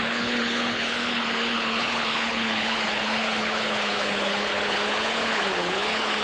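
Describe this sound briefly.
Pro stock pulling tractor's turbocharged diesel engine running flat out under load while dragging the weight-transfer sled, a steady high-pitched engine note with a loud hissing edge.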